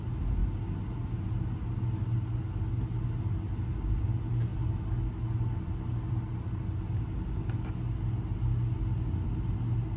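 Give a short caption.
Steady cabin noise inside a Boeing 757 on the ground before takeoff: a low rumble from the engines at idle and the airframe, with a faint steady hum on top.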